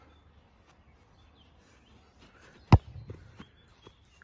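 A football kicked on the volley: one sharp thump about three seconds in, followed by a couple of softer thuds.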